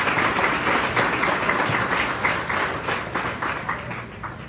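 Audience applauding, with dense clapping that thins out and dies away near the end.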